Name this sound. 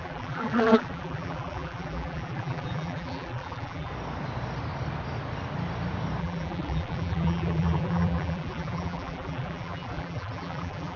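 insect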